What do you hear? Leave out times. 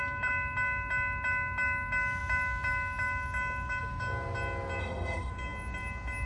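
Railroad crossing warning bell ringing in rapid, even strokes while the crossing is activated.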